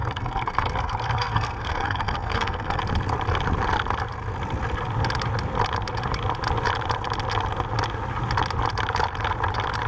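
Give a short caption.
Mountain bike rolling over a gravel dirt trail: the tyres crunch on loose stones while the bike clicks and rattles over the bumps, and wind rushes over the helmet camera's mic.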